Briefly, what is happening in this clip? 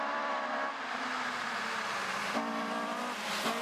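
Ford Escort Mk2 rally car at full throttle on gravel, its engine pitch climbing in steps through the gears as it approaches.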